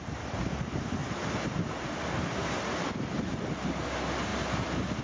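Waterfall rushing steadily: white water pouring over a rocky drop in a continuous roar of falling water.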